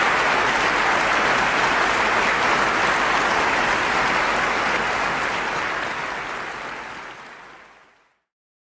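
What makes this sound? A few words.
audience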